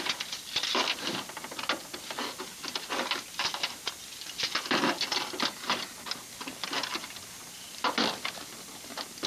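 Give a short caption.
Irregular rustling and crackling of dry twigs and brush being handled around a trap stake, in short clusters with brief pauses between.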